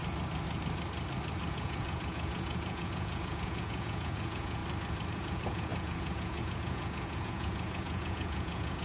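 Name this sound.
truck engine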